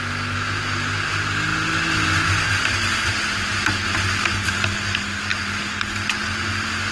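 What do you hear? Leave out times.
ATV engine running steadily under throttle while riding.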